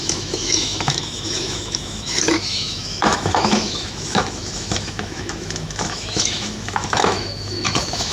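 Handling noise of plastic LED bulbs: one is unscrewed from a lamp socket and set into its cardboard box, with a series of sharp clicks and taps as the bulbs knock against each other and the cardboard.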